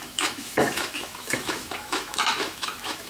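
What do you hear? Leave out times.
Eating at the table: chewing of raw vegetables and seafood salad, with fork and spoon clicking against the plates.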